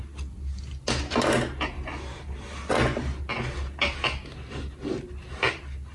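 A knife cutting through packed kinetic sand, and the cut chunks being pulled away and set down on a tabletop: a string of soft crunching scrapes and knocks, the loudest about a second in.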